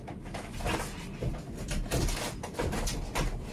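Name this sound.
rustling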